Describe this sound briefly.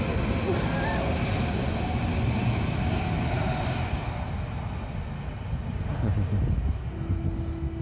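Electric train pulling away: a whine of several tones that climbs in pitch, holds.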